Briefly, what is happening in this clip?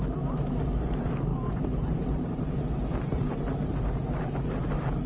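Steady wind rumble on an action camera's microphone while riding a road bike, mixed with road and bike noise.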